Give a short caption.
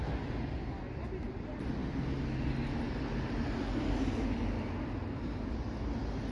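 Road traffic on a town high street: cars driving past, a steady rush of tyre and engine noise.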